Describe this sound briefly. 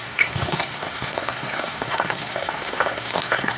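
Rubber grout float scraping and tapping against marble tile while grout is worked into the joints.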